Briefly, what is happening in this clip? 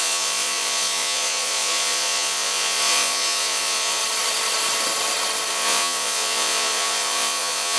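Band saw running and ripping a wooden plank fed through it by hand: a steady motor and blade whine under the hiss of the cut.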